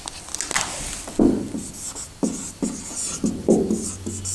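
Marker pen writing on a whiteboard: a string of short squeaky strokes with a few sharp taps of the tip against the board.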